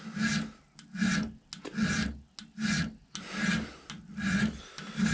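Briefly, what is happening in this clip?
Small hand file cutting a square slot across a steel muzzleloader barrel, filing out the slot for a barrel lug dovetail.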